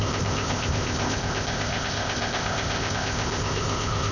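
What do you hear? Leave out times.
Dump truck's diesel engine running steadily with its tipper body raised, unloading, with a low, even pulsing rumble and a thin steady whine above it.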